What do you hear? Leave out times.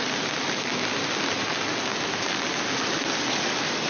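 Steady rain falling on a city street, an even hiss.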